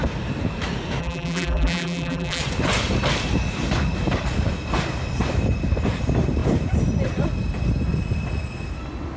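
A New York City subway 2 train rolls into the station past the microphone. Its wheels clack over the rail joints in a fast, uneven run of knocks, over a low rumble and a thin steady wheel squeal. The knocking dies away and the sound drops shortly before the end.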